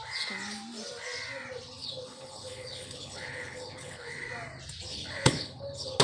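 Knife chopping into fish on a wooden log chopping block: two sharp chops a little under a second apart near the end. Birds call repeatedly in the background, about once a second.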